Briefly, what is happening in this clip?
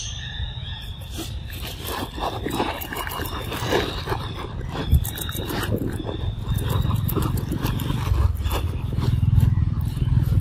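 Outdoor ambience: soft crackling and rustling with a faint steady high buzz.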